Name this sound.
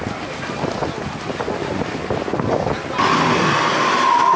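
water ride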